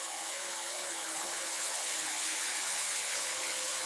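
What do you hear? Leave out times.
Ford pulling truck's engine at full throttle hauling a weight-transfer sled.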